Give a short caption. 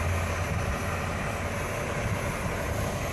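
Heavy diesel dump trucks pulling trailers drive past close by, their engines running with a low drone and tyres making road noise.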